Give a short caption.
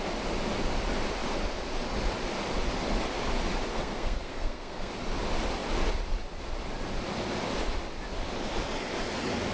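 Steady rushing roar of Yosemite Falls and its creek, with wind on the microphone that dips briefly now and then.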